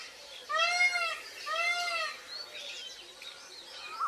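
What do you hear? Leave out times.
Indian peacock calling.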